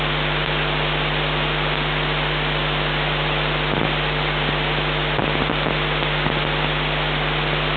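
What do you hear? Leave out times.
Steady electrical hum and hiss from a security camera's microphone.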